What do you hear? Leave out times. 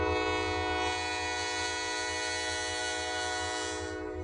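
Diesel freight locomotive's multi-chime air horn sounding the grade-crossing signal.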